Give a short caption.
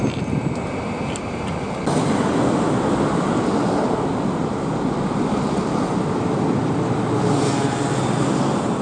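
Continuous city road traffic: cars and other vehicles running and passing on the street.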